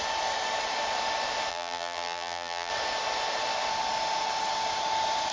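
TRESemmé hairdryer blowing steadily with a high whine over the rush of air. Near the end it is switched off with a click, and the whine drops in pitch as it winds down.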